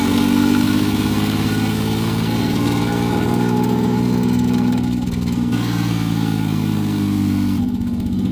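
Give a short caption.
Mk3 Toyota Supra with a swapped-in 2JZ straight-six engine being driven.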